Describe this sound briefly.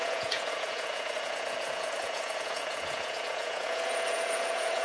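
Machine spindle running steadily with a number 5 tapered reamer in the chuck, hand-fed into a drilled hole in steel; a steady motor whine with two light clicks.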